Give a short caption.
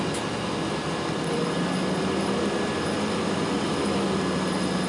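Inside a 2002 Blue Bird CS transit bus on the move: its Cummins ISC inline-six diesel and Allison B400R automatic transmission drone steadily over road noise, with a hum that swells and fades.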